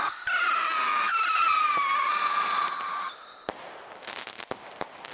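Pyro Factory Scream Rockets, a volley of whistling fireworks rockets: several shrill whistles overlap, each dropping slightly in pitch as the rockets climb, and stop about three seconds in. A sharp bang follows, then a scatter of cracks and pops as the rockets burst.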